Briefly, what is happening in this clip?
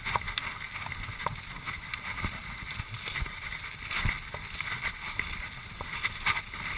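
Skis sliding downhill over snow: a continuous hissing scrape with scattered sharp clicks from the skis and poles, mixed with wind buffeting the camera microphone.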